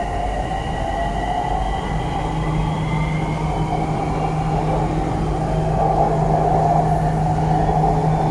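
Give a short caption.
Inside a Bangkok MRT Blue Line metro train in motion on an elevated track: steady running noise with a faint, slightly drifting electric whine.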